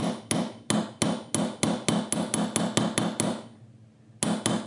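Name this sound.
hammer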